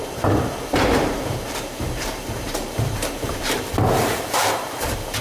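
Irregular thumps and knocks from a person moving about a small room among plastic chairs, about five of them, the loudest about three and a half seconds in.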